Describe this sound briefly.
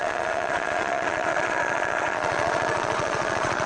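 5 hp Kirloskar Varsha single-cylinder diesel engine running steadily with a fast, even beat, driving a 5 kVA alternator.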